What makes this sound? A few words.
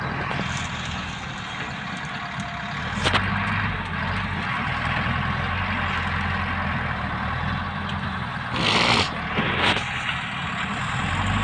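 motor grader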